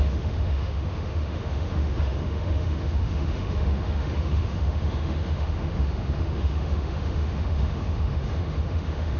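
Walt Disney World monorail running at speed, heard from inside the car: a steady low rumble.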